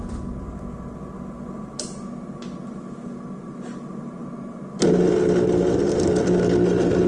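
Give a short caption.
Thermal Dynamics Cutmaster 52 plasma cutter powered up. A few clicks come first.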